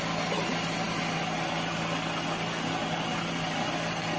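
Small boat's engine running steadily under way, a constant drone.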